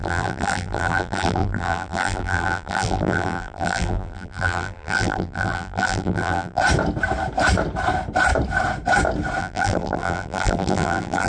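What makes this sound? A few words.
handsaw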